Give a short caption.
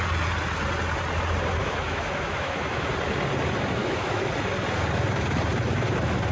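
Hoa Mai light dump truck's diesel engine running steadily as the loaded truck drives past.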